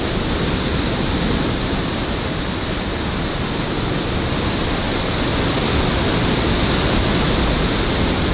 燕子洞, Lüdao Township - next to a large rock cave
Standing next to a large rock cave, Sound of the waves